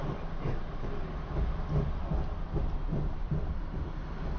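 Inside an Amtrak Viewliner II sleeping car rolling along the track: a deep steady rumble with irregular knocks from the wheels running over the rails.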